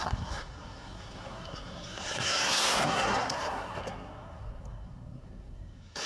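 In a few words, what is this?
ice skates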